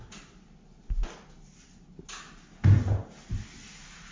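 Paper drywall tape being pressed and smoothed by hand onto a wet mudded joint: a few soft knocks and thumps against the wall, the strongest just before three seconds in, then a faint sliding rustle of hand on paper near the end.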